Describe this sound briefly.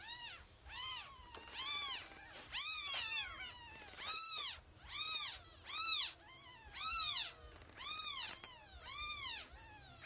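Newborn kittens meowing.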